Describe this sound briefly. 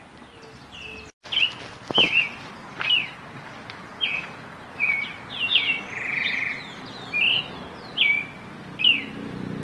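Small birds chirping in the trees.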